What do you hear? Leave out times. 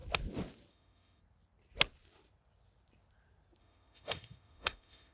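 Golf clubs striking balls on a driving range: four sharp contacts.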